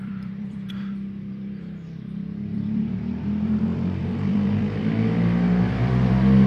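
Single-cylinder engine of an approaching motorbike, running steadily at first, then getting louder and rising in pitch as it accelerates in the second half.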